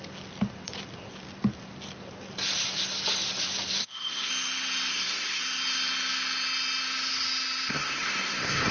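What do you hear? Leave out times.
Cloth and a gloved hand rubbing and wiping over wet and polish-coated car paint.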